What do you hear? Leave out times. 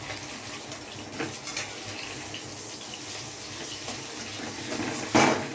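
Oats chapatti batter frying in oil in a nonstick frying pan, sizzling steadily. A few sharp knocks come over the sizzle.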